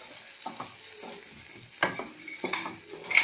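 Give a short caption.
A ladle stirring and scraping thick coconut chutney in a kadai.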